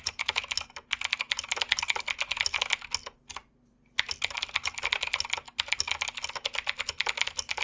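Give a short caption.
Fast, continuous typing on a Keychron K8 mechanical keyboard with clicky Gateron Blue switches, in its stock aluminum-bezel case with no case foam.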